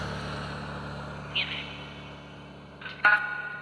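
A passing car fading into the distance, its road noise dying away over about three seconds. Near the end comes a short, sharp sound followed by a ringing tone.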